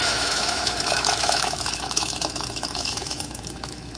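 Blended tomato salsa poured from a blender jar into hot olive oil in a pot, hissing and crackling as it hits the oil and starts to fry. The sizzle is loudest at first and eases off toward the end.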